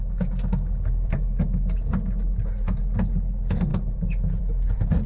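Fishing boat's engine running with a steady low rumble, overlaid by frequent short knocks and clicks.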